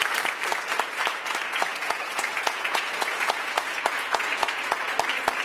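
Audience applauding: a dense patter of many hands, with some louder single claps close by.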